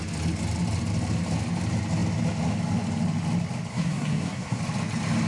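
A vehicle engine running with a low, uneven note. It gets louder about half a second in, then holds steady.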